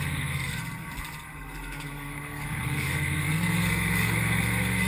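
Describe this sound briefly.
Mercedes 560SEL V8 engine heard from inside the stripped-out cabin, pulling hard under throttle in several long surges whose pitch climbs and drops, with quieter lifts off the throttle in between.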